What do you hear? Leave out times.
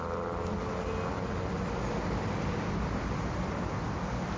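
Steady low rumble of city road traffic.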